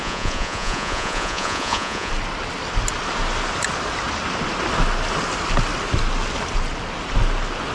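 Sea water lapping and slapping against the hull of a drifting kayak, with irregular dull knocks and a couple of short sharp ticks.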